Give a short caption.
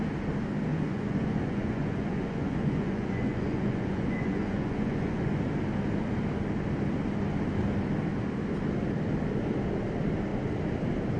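JR East 701 series electric train running at speed, heard from inside the carriage: a steady rumble of wheels on rail with a steady low hum.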